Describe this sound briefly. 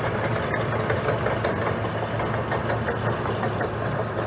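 Laurini Muletrax 2500 crawler carrier's diesel engine running steadily as the machine drives along on its rubber tracks, with a constant low engine note and a light clatter from the tracks and running gear.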